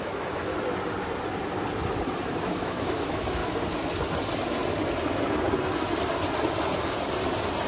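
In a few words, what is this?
ocean waves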